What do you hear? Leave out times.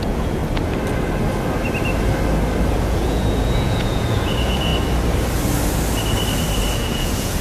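Wind rumbling on the microphone of a moving bicycle, riding in a large group of cyclists through city traffic.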